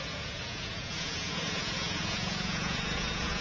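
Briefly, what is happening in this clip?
Heavy rain pouring down on a flooded road, with traffic going by through the water as a steady rushing hiss.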